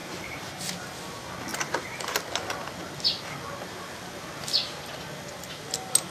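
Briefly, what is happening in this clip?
Scattered light metallic clicks and clinks of motorcycle transmission parts being handled over an open engine crankcase.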